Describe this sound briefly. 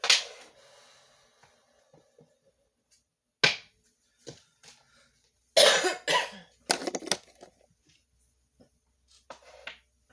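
A person coughing several times in short separate bouts.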